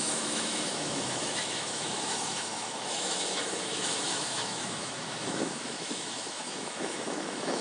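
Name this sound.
steam locomotive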